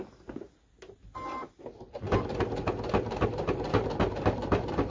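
Domestic sewing machine starting up a little over two seconds in and stitching at a steady fast pace, sewing down the folded binding along a quilt's edge. Before it starts there are a few soft handling clicks and one short tone.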